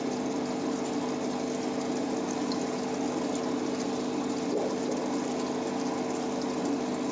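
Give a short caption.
Aquarium pump humming steadily, with water running and splashing in the tank.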